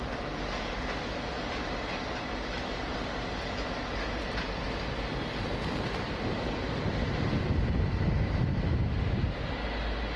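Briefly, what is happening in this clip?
Locomotive-hauled passenger train running past: a steady rumble of wheels on rail with some clickety-clack.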